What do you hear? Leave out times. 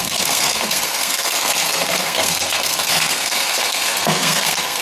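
Nopal cactus strips frying in hot oil in a clay pot.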